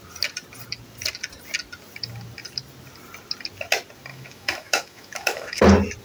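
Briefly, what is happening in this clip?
Irregular small plastic clicks, taps and rattles as a motorised toy train engine is taken apart by hand with a screwdriver, its body shell lifted off and the wheeled chassis pulled out.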